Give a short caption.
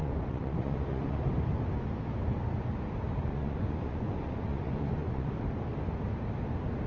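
Steady low rumble of city traffic with no single sound standing out.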